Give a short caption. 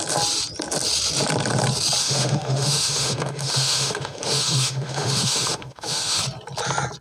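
Kitchen knife blade shaving a dried pure-cement round.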